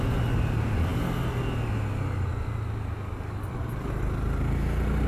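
Honda CB300R's single-cylinder engine running under way at cruising speed, with wind rushing past the microphone. The engine note eases off a little in the middle and picks up again toward the end.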